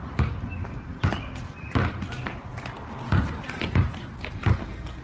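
A rubber ball bouncing on a concrete driveway during a game of basketball: about seven sharp thumps at uneven intervals, the first the loudest.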